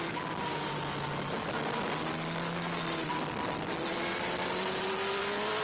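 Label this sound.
motorcycle engine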